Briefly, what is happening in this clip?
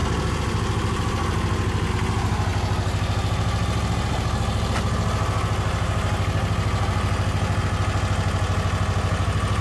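Tractor engine running steadily at an even speed, a loud, deep rumble that barely changes.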